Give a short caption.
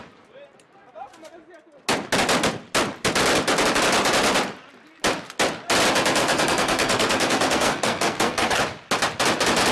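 Kalashnikov-pattern assault rifles firing on full automatic at close range, in long rapid bursts.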